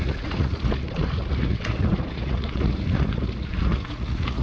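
Wind buffeting the microphone of a mountain bike riding along a gravel track, with tyres crunching over loose stones and the bike rattling in many small ticks.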